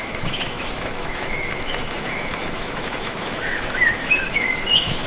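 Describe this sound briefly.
A small bird chirping.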